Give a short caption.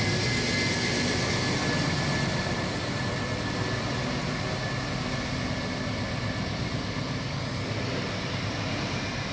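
Pacific National freight train passing close by at speed: the deep rumble of its diesel-electric NR class locomotives.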